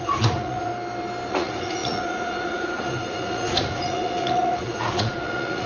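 Power hammer striking hot steel held in tongs, in separate blows at uneven spacing, over the steady hum of the hammer's running machinery.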